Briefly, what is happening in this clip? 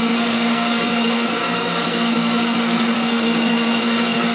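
Waldown tool post grinder running on a lathe, its wheel internally grinding a collet chuck's bore under coolant while the lathe turns the work: a steady hum with several high whining tones.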